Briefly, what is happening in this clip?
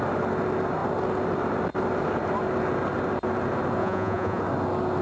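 Vehicle engine running steadily under way, heard from on board, with a constant steady tone over the engine noise.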